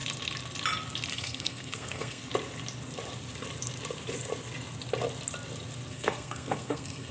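Sliced onions and whole spices sizzling in hot mustard oil in a clay handi, with a ladle stirring them and clicking and scraping against the pot now and then.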